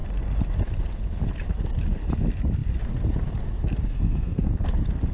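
Wind rumbling on the microphone of a camera mounted on a mountain bike riding downhill, mixed with the tyres running over a dirt trail and scattered small knocks and rattles from the bike over stones.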